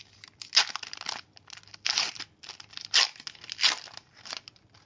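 Foil wrapper of an Upper Deck hockey card pack being torn open and crinkled by hand, in about five short rustling bursts.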